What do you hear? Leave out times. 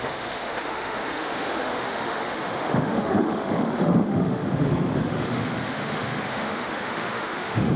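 Heavy rain pouring steadily onto the road and pavement.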